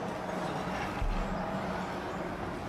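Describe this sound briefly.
Kitchen knife scraping chopped onion across a wooden cutting board into a wooden bowl, the pieces dropping in.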